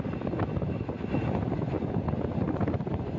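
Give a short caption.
ER2K electric multiple unit running at speed: a steady rumble of wheels on the rails with wind noise.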